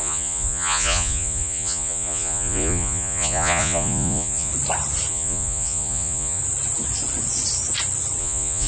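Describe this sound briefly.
Canoe paddle strokes in the water, with splashing and dripping as the canoe is turned around, and now and then a light knock.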